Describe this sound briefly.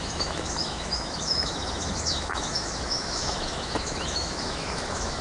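Small birds chirping and singing in the trees over a steady low background noise.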